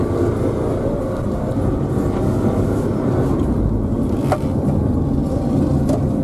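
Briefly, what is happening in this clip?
Car engine and road noise heard inside the cabin while driving, a steady low running sound whose pitch rises and falls a few times.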